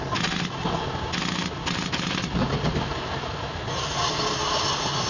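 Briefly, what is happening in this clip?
Pneumatic upholstery staple gun firing in quick runs of shots, about a dozen bursts of rapid clacks and air, as fabric is stapled to a wooden frame.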